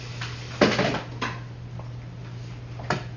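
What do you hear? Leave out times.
A person eating: faint chewing and mouth sounds with a few light clicks and knocks.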